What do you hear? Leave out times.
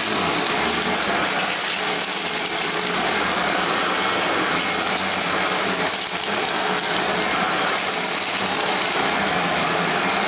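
Hoover WindTunnel self-propelled bagless upright vacuum (model U6630) running steadily on carpet, with a crackle of small debris being sucked up.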